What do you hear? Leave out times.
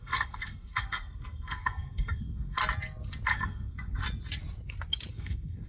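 Rear brake disc with a drum-type handbrake inside, turned and worked by hand as the handbrake shoe adjuster is wound out toward the drum.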